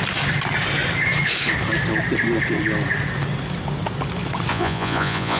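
Insects buzzing steadily in tropical forest undergrowth, with scattered clicks and rustles of leaves and twigs as a young macaque moves through the plants; one sharper snap comes about a second in.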